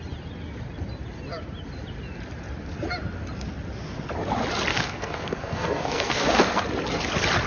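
Steady rush of a shallow creek riffle with a few faint bird calls in the first half. From about halfway a much louder close rustling and crackling takes over, handling noise right at the microphone.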